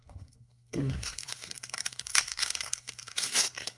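Foil wrapper of a Pokémon card booster pack crinkling and tearing as it is pulled open, starting about a second in.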